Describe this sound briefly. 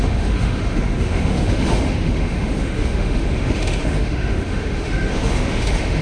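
Freight train's diesel locomotive sounding its multi-chime horn.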